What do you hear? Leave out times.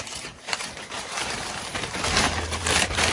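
Plastic mailer bag crinkling and rustling as it is cut open with scissors and pulled apart.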